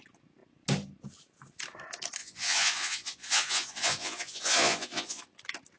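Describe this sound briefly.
A 2021-22 Upper Deck Series 2 hockey card pack being torn open.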